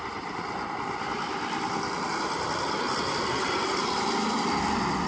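Volvo B10M bus's underfloor six-cylinder diesel engine pulling away and driving close past, growing louder to a peak about four and a half seconds in.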